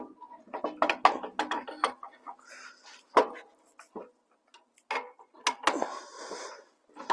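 Irregular metallic clicks and knocks of an air-brake chamber's pushrod clevis and clevis pin being worked into the slack adjuster arm by hand, in a few short clusters with gaps between.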